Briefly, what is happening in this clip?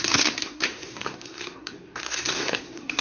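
Foil trading-card pack wrappers crinkling and rustling as packs are torn open and handled, a long run of irregular crackles, with a faint steady hum underneath.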